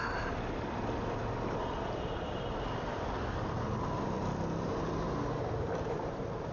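Motorcycle engine running steadily at low speed with road and street traffic noise. A brief, louder sound with several stacked pitches comes in right at the start.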